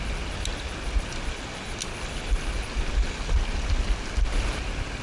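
Irregular low bumps and rumble of wind and handling on the microphone over faint outdoor hiss, with two short sharp clicks, about one and two seconds in.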